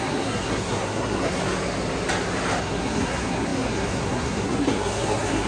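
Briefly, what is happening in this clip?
Stick vacuum cleaner running steadily while it is pushed over a rug and a tiled floor.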